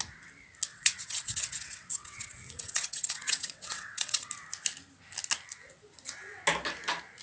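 Scissors snipping across the sealed top of a black chocolate-bar wrapper: a run of short, sharp snips with the wrapper crinkling, loudest near the end.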